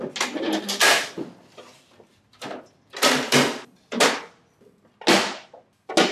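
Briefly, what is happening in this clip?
Wooden boards knocking against each other as a floor panel and side panels are set into a wooden truck body: a run of separate wood-on-wood knocks and bumps, some in quick pairs.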